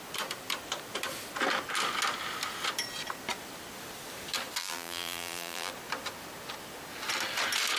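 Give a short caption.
Irregular sharp clicks and short rustles of something being handled, over a steady hiss.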